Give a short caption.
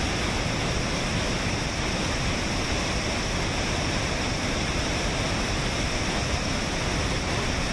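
Heavy river water rushing over a waterfall and through a narrow rock gorge and rapids: a loud, steady, unbroken roar.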